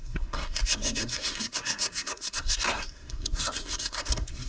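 Quick, irregular scraping strokes against a hard surface, like a tool or abrasive worked back and forth by hand.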